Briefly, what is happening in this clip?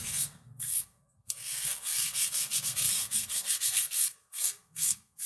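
Headlight-restoration paste being rubbed by hand over a Daewoo Lanos's plastic headlight lens.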